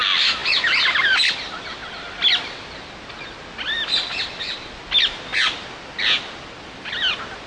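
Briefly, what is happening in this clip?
Birds chirping.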